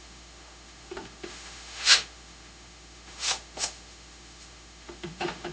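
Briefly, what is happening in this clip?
Steel drywall knife scraping joint compound over metal corner bead, in short strokes with sharp clicks where the blade knocks against the bead or the mud pan.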